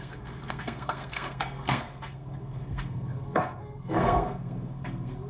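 Glass candle cups being handled in a cardboard box and set down on a hard counter: a few sharp clicks and knocks, two louder ones about two and three and a half seconds in, then a short rustle of plastic wrap just after four seconds.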